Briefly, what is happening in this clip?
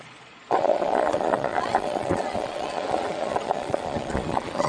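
Small hard wheels rolling on a concrete path, a steady rumbling hiss.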